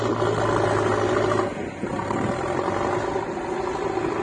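JCB backhoe loader's diesel engine working hard as the front bucket digs into soil and lifts a load, with a steady low drone that shifts and eases slightly a little under two seconds in.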